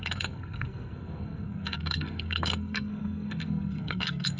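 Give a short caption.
Pipe wrench clicking and scraping on a black plastic threaded fitting as it is worked, in several quick clusters of sharp clicks, over a steady low hum.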